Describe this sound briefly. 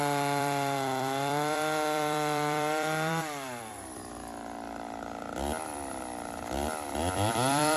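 Mildly ported Homelite Super XL Auto two-stroke chainsaw with a bow bar cutting through log rounds at full throttle, its engine note dipping and recovering as the bar loads up in the wood.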